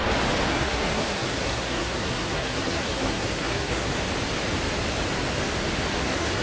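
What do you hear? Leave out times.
Giessbach Falls: a steady, even rush of falling water, spread from low to high pitch.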